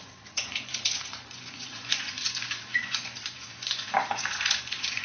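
Plastic meat packaging crinkling and crackling as the pack of minced beef is cut open with kitchen scissors and handled, then squeezed out into a bowl: a dense run of small crackles.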